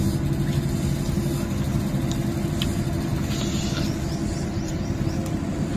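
Steady low mechanical hum, like an engine running, throughout. Over it come a few faint clicks and a brief soft crinkle about three seconds in, from the plastic bag and gloves as food is handled and eaten.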